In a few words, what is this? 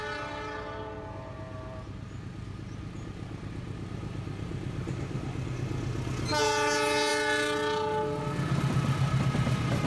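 freight train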